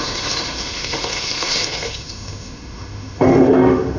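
Water poured from a glass jug into a pot of beef and tomato stew, splashing steadily for about two seconds before stopping. About three and a half seconds in comes a loud double knock with a short ring, the glass jug being set down.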